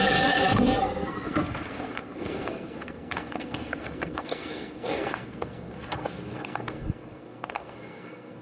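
Newly installed InSinkErator garbage disposal running smoothly on a test run with tap water pouring into it, then switched off about half a second in and spinning down. After that come scattered clicks and knocks of handling.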